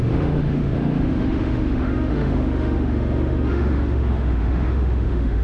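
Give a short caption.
Honda Africa Twin CRF1100's parallel-twin engine running while ridden off-road.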